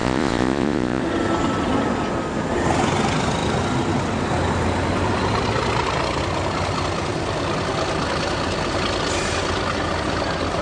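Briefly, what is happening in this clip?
Class 37 diesel locomotive's English Electric V12 engine running as it hauls a rake of Merseyrail Class 508 units past, with steady rumble from the wheels on the rails. The engine passes first and the unpowered coaches roll by after it.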